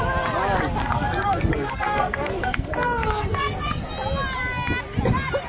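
Several people's voices calling and shouting over one another, high-pitched and overlapping, with a steady low rumble underneath.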